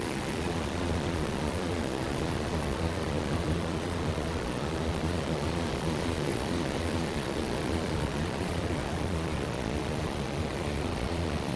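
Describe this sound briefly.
Steady rush of water pouring over a water mill's wooden spillway and weir into a rocky stream, an even, unbroken noise.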